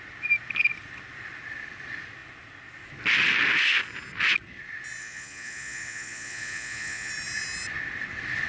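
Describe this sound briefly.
Airflow rushing over the microphone of a paraglider in flight.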